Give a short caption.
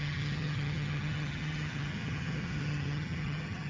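Diesel engine of a John Deere utility tractor running steadily under load as it pulls a disc harrow across tilled ground.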